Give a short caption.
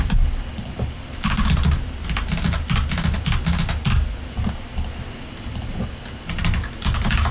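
Typing on a computer keyboard: rapid, irregular key clicks in runs with short pauses between them.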